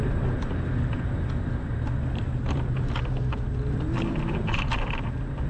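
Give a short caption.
Steady low rumble of wind and wheel noise from a camera riding along a paved street, with scattered short clicks and rattles.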